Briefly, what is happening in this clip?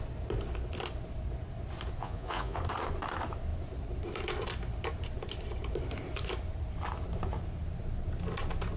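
Keycaps being pushed one at a time onto the red-stemmed switches of a mechanical keyboard: irregular plastic clicks and taps as each cap seats and the switch is pressed down.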